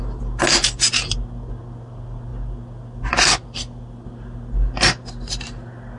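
Black plastic hair-clipper guide combs clicking and clacking against one another as they are handled, in three short bursts of clicks.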